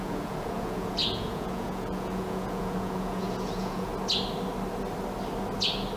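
A sparrow gives three short, sharp chirps a few seconds apart, each dropping quickly in pitch, over a steady low background hum.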